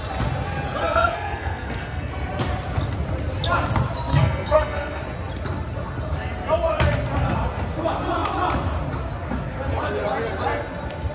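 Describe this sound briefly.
Indoor volleyball rally in a gym hall: repeated sharp smacks of hands striking the ball, shoes squeaking on the hardwood floor, and players' voices calling out, all echoing in the hall.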